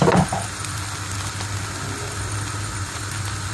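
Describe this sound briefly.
Thin crepe batter sizzling gently in a nonstick frying pan over a steady low hum.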